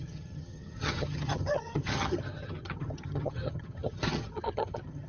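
Ostrich pecking at a paper feed bag held at a car window: several sharp pecks and paper crackles, loudest about a second in.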